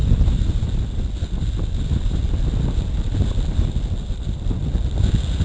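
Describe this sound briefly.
Strong gusty wind buffeting the microphone: a loud low rumble that swells and eases with the gusts.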